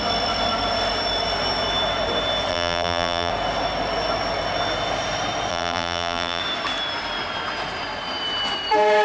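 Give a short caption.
WDP4D diesel locomotive passing close by, its EMD two-stroke engine rumbling under a high-pitched whine.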